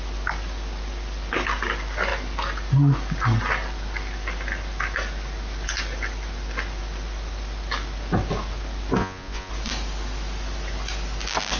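Scattered light clicks and crackles of a plastic chocolate tray being handled, denser for a moment near the end, with one brief low vocal sound about two and a half seconds in.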